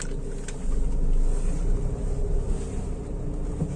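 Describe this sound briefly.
Honda Amaze driving slowly in first gear through a full-lock U-turn, with a steady engine and road rumble. No clicking is heard from the freshly replaced front drive shaft, the sign that the worn CV joint's clicking has been cured.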